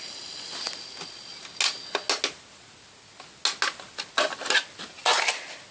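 Sharp plastic clicks and knocks from handling a CD and a portable CD boombox: three about one and a half seconds in, then a quicker cluster of them a second or so later.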